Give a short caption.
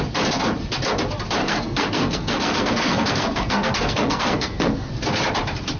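Hailstones pelting a car's roof and windows, heard from inside the cabin: a loud, dense, unbroken rattle of hard impacts.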